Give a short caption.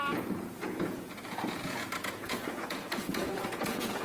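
Footsteps and scattered light clicks and rustles of people walking through a bare building on a concrete floor, with faint voices now and then.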